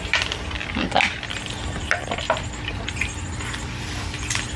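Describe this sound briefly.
Scattered light clicks and taps of a cat nosing and pawing at a plastic treat-dispenser puzzle toy, trying to work treats out of its drum and maze, over a low steady hum.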